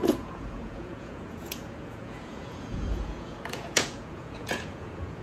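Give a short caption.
Makeup items being handled and put down: a few light clicks and taps.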